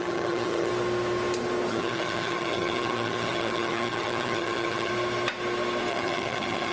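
Delta bandsaw running free at speed, a steady motor hum and whine with the blade not yet in the wood. The sound breaks off for an instant about three-quarters of the way through.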